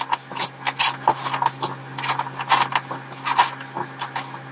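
Raw potato sticks gathered by hand off a plastic cutting board and dropped into a glass bowl of water: a run of irregular light taps and clicks.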